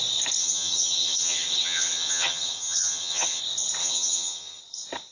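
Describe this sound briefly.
Steady, high-pitched insect chorus, such as crickets, at two pitches, with a few sharp clicks scattered through.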